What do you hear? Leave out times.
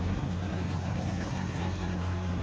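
Massey Ferguson tractor's diesel engine running steadily at low revs, its note shifting slightly late on.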